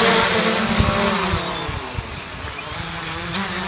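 Bugs 4W brushless quadcopter's motors and propellers buzzing as it comes down, the pitch sinking slightly and the buzz fading about halfway through.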